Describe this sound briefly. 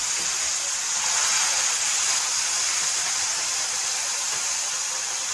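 Fish deep-frying in a pan of hot oil, a steady sizzle.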